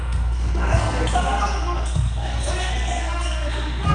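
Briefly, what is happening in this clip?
Indoor volleyball play: a volleyball slapped by hands and hitting the court floor in sharp knocks at irregular intervals, mixed with players' voices calling out.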